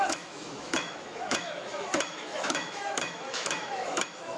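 Sharp knocks repeating at an even pace of about two a second, with a few voices calling in the background.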